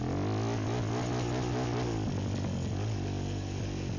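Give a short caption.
Bashan 250 quad's single-cylinder four-stroke engine heard close up while being ridden, revving up and down again and again with the throttle. There are several sharp rises in pitch.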